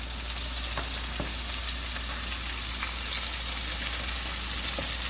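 Flour-and-cornmeal-coated flounder pieces deep-frying in a pot of hot oil: a steady sizzle, with a few light clicks of metal tongs against the pot as the pieces are moved.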